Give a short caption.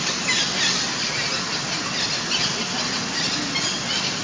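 Short, high-pitched animal chirps and squeaks in quick runs over a steady faint hiss, with a few louder separate calls later on.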